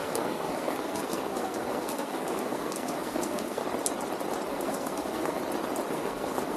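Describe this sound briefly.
Steady rain falling on a wet street, with scattered sharper ticks of drops.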